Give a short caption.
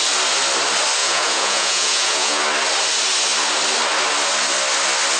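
Air-powered dual-action (DA) sander running steadily on primer. Its pitch drifts up and down as it is pressed and swept across the panel, knocking down the top layer of primer at full pressure and speed.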